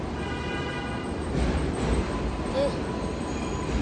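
Steady city street traffic rumble. For about a second and a half in the first half, a passing vehicle adds a steady high-pitched whine.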